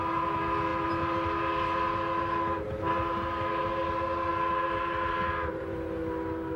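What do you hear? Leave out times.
A train sounding its horn, a chord of several steady tones, in long blasts broken by short gaps, over the low rumble of the train running.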